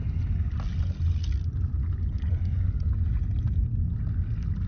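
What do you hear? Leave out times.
Steady low rumble of wind and choppy sea water around a fishing kayak.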